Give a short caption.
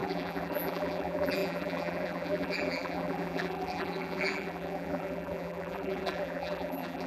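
Kubota KX91-2 mini excavator working: its diesel engine running under load with a steady hydraulic whine, and repeated sharp metallic clanks and squeaks from the bucket and boom linkage as it scrapes and spreads gravel.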